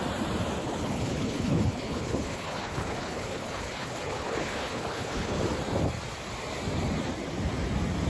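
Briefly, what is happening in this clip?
Heavy surf breaking over rocks and washing as foam, a continuous rumbling hiss of water, with wind buffeting the microphone.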